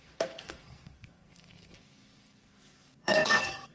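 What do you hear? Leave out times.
Kitchen prep sounds: a chef's knife cutting and chopping on a wooden board.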